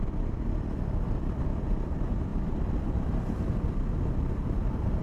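KTM Duke 390's single-cylinder engine running steadily at cruising speed, about 65 km/h, mixed with heavy wind rush on the microphone.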